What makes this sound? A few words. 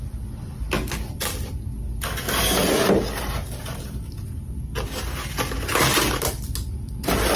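freezer frost scraping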